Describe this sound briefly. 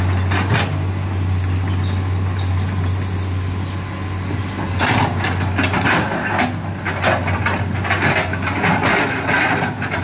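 Komatsu PC210LC crawler excavator's diesel engine running steadily under load, with irregular clanks, knocks and scraping as the bucket digs soil and the machine pushes through brush.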